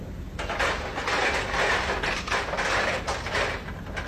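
Crashing and clattering heard over a fast-food drive-thru intercom, starting about half a second in: by the staff's account, the restaurant's ice cream machine breaking.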